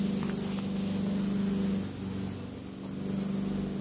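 Tabby kitten purring steadily close to the microphone, the purr swelling and easing with each breath. A few faint licking clicks come in the first second as it grooms.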